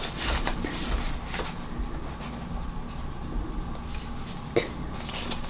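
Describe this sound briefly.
Soft rustling and flicking of paper banknotes being counted through by hand.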